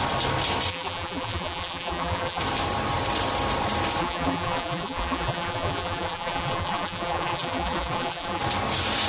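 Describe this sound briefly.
Whole peeled potatoes sizzling steadily as they fry in oil in a nonstick kadai, with a few light knocks as they are turned in the pan.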